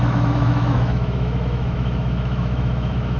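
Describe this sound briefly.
Diesel engine of a Kubota rice combine harvester running steadily under load, a constant low drone with a steady hum. The sound shifts abruptly a few times.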